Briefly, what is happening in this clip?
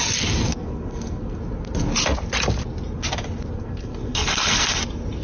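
Paper pastry box and flaky pastry being handled, with short bursts of rustling and crackling and a couple of sharp clicks. Under it runs the low rumble of a car's cabin.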